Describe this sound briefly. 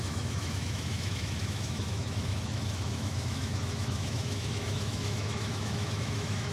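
Norfolk Southern diesel-electric freight locomotives passing close by under load.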